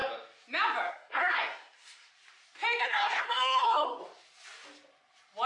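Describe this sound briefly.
Speech: a high-pitched voice calling out in short bursts.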